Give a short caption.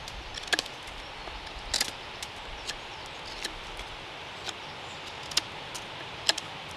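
A puukko-style knife whittling a green wood stick.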